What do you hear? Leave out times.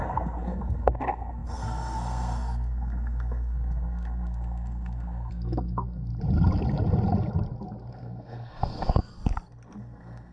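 Underwater sound of a diver breathing through a regulator.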